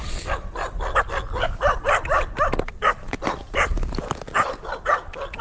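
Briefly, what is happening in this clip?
Many chained sled dogs in a kennel yard barking at once, the barks overlapping without a break.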